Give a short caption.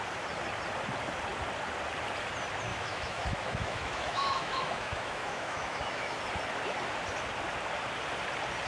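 Steady wash of seawater in a rocky sea inlet.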